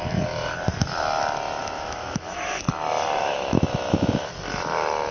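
Handheld electric massager's motor buzzing against the leg, its hum swelling and fading about three times, with a few scattered soft knocks.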